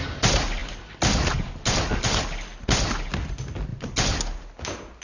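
Gunfire: a string of about ten sharp shots at uneven intervals, each with a short echo, tailing off near the end.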